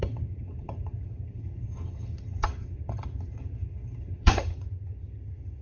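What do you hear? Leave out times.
Hard plastic display case being handled: scattered small clicks and taps, a brief scrape.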